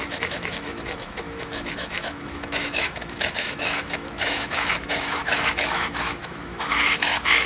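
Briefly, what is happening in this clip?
Abrading stone rubbed back and forth along the edge of an obsidian knife blade in rapid scraping strokes, stone grinding on glassy stone to even out the edge before pressure flaking.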